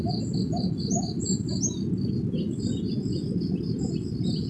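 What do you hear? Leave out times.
Wild birds chirping in the trees.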